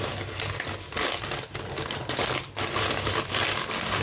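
Plastic rustling and crinkling as a fashion doll and small plastic toys are handled: a quick, irregular run of crinkles and rustles.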